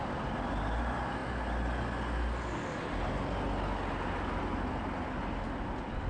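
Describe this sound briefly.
Class 185 diesel multiple unit running slowly past close by: a steady diesel engine drone mixed with the rumble of wheels on the rails.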